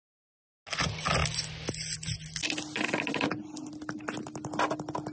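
Plastic zip-top bag crinkling and rustling as copper earring blanks are handled, loudest about two and a half seconds in. After that comes a fast run of light ticks and taps over a faint steady hum.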